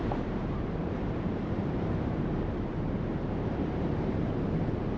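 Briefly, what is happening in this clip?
Steady rush of churning water from a ferry's wake behind the stern, mixed with wind buffeting the microphone.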